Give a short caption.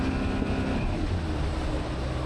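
Outboard motor pushing a small fishing boat across a lake, running at a steady pitch with water and wind noise.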